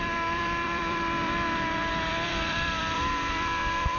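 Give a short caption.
Sport motorcycle engines running at steady highway speed over wind rush on the camera microphone.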